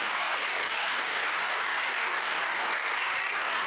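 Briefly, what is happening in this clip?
An audience clapping loudly and steadily.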